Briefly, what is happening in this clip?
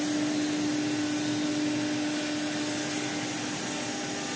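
CNC router spindle spinning a cutter that carves lettering into a wooden board: a steady tone over the continuous rasping hiss of the bit cutting wood.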